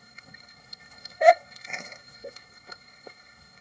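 Light rain pattering in scattered small ticks. About one and a half seconds in, one short, loud, high-pitched animal call cuts across it.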